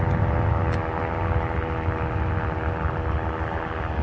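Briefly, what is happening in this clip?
Paramotor engine and propeller droning steadily in flight.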